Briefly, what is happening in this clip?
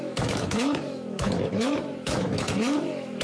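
Ferrari engine accelerating through a tunnel.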